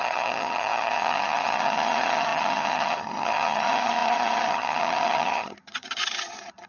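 Radio-controlled boat's motor running with a whine, its pitch rising and falling several times as the throttle changes. Near the end it cuts off abruptly, leaving only brief sputters.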